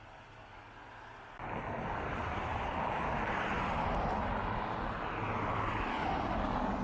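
Road vehicle noise: a steady rushing traffic sound that comes in suddenly about one and a half seconds in and drops away near the end.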